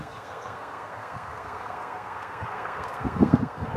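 Steady outdoor background hiss, with a short cluster of dull low thumps about three and a half seconds in.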